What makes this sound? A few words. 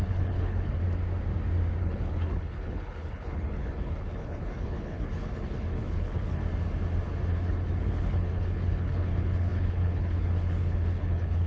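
car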